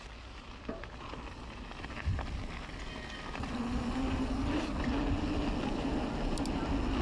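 A motor vehicle's engine drawing near and growing louder, settling into a steady drone over a low rumble from about halfway through.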